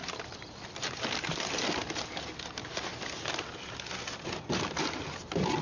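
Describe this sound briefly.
Packing paper and a plastic bag crinkling and rustling in irregular bursts as they are pulled out of a cardboard box.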